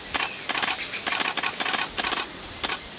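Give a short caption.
Forest ambience.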